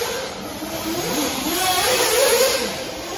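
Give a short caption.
Radio-controlled off-road buggy running laps on a dirt track, its motor's pitch rising and falling again and again as the throttle is opened and closed through the corners.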